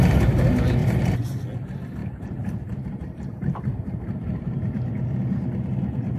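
Engine running with a steady low rumble, which drops to a quieter, duller rumble about a second in.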